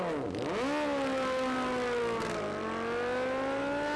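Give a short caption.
Drag-racing engines at full throttle.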